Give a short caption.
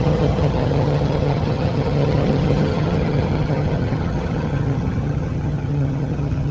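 Metropolitan-Vickers/Beyer Peacock XA-class diesel locomotive with its Crossley two-stroke V8 diesel engine running as it rolls slowly past. A low, steady rumble that fades a little as the locomotive moves away.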